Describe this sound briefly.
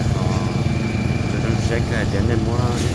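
A man talking over the steady low hum of a small motorcycle engine idling.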